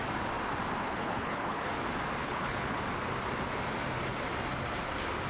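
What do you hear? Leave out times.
Steady road traffic noise.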